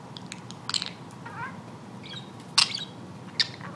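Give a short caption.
Budgerigar vocalising.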